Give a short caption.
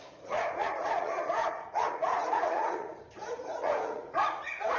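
Dogs barking over and over from their kennels, in short calls one after another, as a strange dog is led past on a leash.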